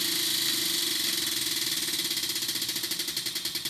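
Tabletop prize wheel spinning, its pointer flapper clicking against the pegs around the rim in a rapid run of ticks that slows steadily toward the end as the wheel winds down.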